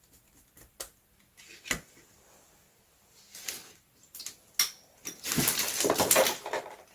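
Handling of a plastic panel temperature controller and its wiring: scattered light clicks and taps, then about a second and a half of dense rustling near the end.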